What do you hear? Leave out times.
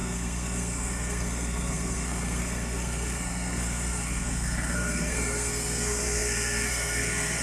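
Blueline Orion 100 oil-sealed vacuum pump running steadily with a low electric-motor hum, pumping down on a flask of liquid for a vapor pressure test.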